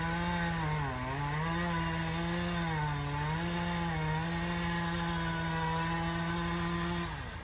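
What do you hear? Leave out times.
Two-stroke chainsaw cutting into the base of a large tree trunk at full throttle, its pitch dipping again and again as the chain loads up in the cut.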